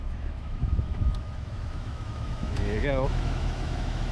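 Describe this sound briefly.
Low, steady rumble of the 2000 Jeep Cherokee's 4.0-litre PowerTech inline-six idling, heard from inside the cab.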